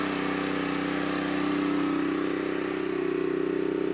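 Honda EM400 portable generator's small engine running steadily at raised speed, its DC charging load just unplugged; the pitch shifts slightly about three seconds in.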